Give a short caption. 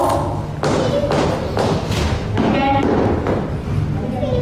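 Voices in a large room, broken by several sharp thuds on a wooden floor, about four of them spread through the clip.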